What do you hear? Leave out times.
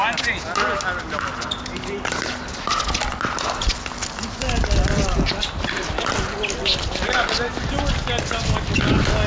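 Pickleball paddles hitting the hard plastic ball: sharp pops, one after another in rallies, from this court and neighbouring courts, over a background of players' voices.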